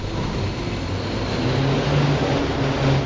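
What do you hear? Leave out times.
Diesel engine of an Atlas Copco XAS 1800 portable air compressor starting.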